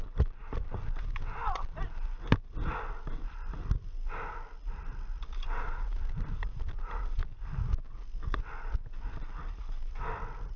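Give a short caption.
Heavy, rhythmic breathing close to a body-worn camera's microphone, over a steady rumble of wind and handling noise.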